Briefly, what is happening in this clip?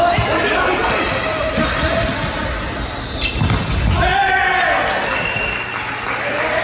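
Volleyball match in a large sports hall: a rally of sharp, echoing ball strikes as the ball is served, passed and hit, with players shouting short calls between the hits.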